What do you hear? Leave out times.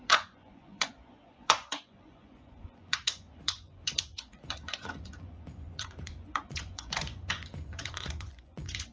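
Sharp cracks and snaps of a toy mouse being crushed under the sole of a wooden clog.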